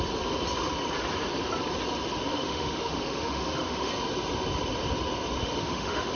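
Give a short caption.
Gas wok burner running with a steady rush under a large wok, broken by a few sharp clicks of a metal spatula against the wok.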